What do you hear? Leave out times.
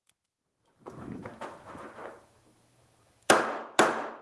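Revolver gunfire.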